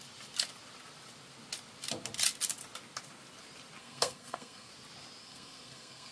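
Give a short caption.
Irregular sharp clicks and knocks, about fifteen scattered through, some in quick clusters, over a steady hiss.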